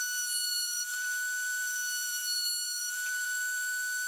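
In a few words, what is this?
router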